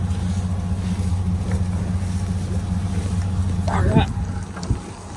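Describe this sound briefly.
A vehicle engine idling steadily.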